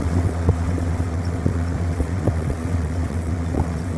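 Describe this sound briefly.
Old military jeep's engine running steadily under way on a dirt track, heard from inside the open vehicle, with road and wind noise over a deep drone.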